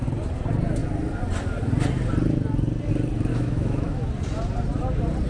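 Busy street ambience: voices of passers-by and vendors talking over the steady running of road traffic, motorcycles and cars, with a few short clicks.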